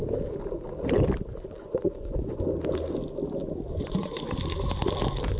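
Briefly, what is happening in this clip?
Muffled underwater sound through a camera held below the surface: water gurgling and sloshing.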